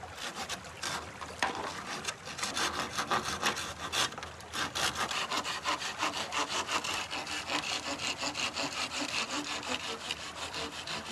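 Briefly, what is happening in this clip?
Hand saw cutting through wood with quick back-and-forth strokes, in several runs broken by short pauses.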